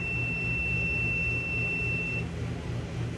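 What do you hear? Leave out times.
A Klein Tools CL390 clamp meter's continuity beeper sounds a steady high tone while its probes show a closed circuit through the transmission control module's normally closed pressure switch.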